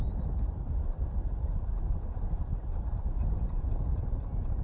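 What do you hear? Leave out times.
Wind buffeting the camera's microphone, a loud steady low rumble.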